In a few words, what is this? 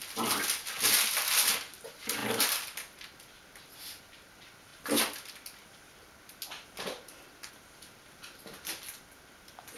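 puppy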